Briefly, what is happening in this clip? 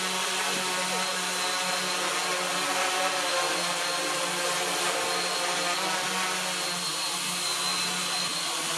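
Hexacopter's six electric motors and propellers whining steadily, heard from the camera carried on board, with several tones wavering up and down as the motors keep adjusting their speed in flight.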